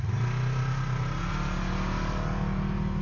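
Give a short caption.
Polaris RZR side-by-side's engine running under constantly changing throttle.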